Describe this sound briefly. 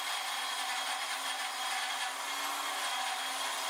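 Pneumatic brad nailer firing nails into pine seat slats.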